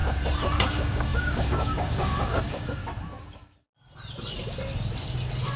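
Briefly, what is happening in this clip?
Fowl clucking with small birds chirping.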